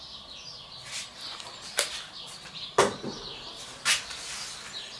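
Oil sprayed onto a hot cast-iron BBQ disk sizzling and crackling as the plate is oiled after scraping, a soft hiss broken by a few sharp pops, the loudest about midway.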